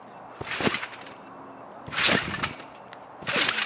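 Trampoline mat and springs taking a jumper's bounces: three short, sharp impacts about a second and a half apart as he builds height for a flip.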